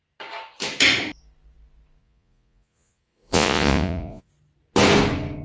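Two loud metallic clanks from a small metal block against a metal workbench, about a second and a half apart, each ringing briefly and dying away. Lighter clicks and taps of handling the block come first.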